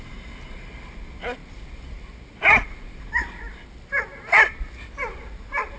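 Nine-month-old Doberman puppy barking and whining, worked up in drive as it lunges on the leash at a jute bite sleeve. Two loud barks come about two seconds apart, with several short, high whines falling in pitch between and after them.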